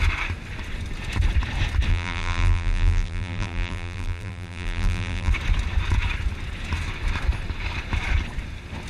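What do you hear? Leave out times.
Mountain bike descending a dirt trail, heard from a camera on the bike or rider: steady wind noise on the microphone and tyres rolling over dirt and loose stones.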